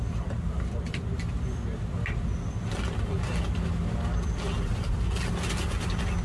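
Hands working potting soil around a seedling in a plastic pail: a few light clicks and soft rustling, over a steady low outdoor rumble.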